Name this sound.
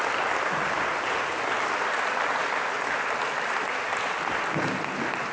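applause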